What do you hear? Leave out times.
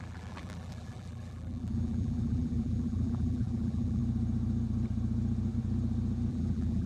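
Jeep Wrangler engine idling steadily.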